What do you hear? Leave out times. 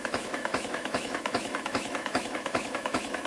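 3D-printed single-cylinder four-stroke compressed-air engine running steadily.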